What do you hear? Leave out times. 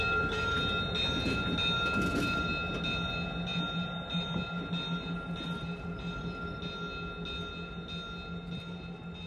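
Railroad crossing bell ringing steadily while an EMD GP38-2 diesel locomotive rolls past with its 16-cylinder prime mover running.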